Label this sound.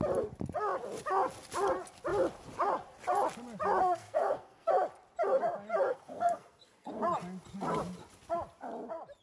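dog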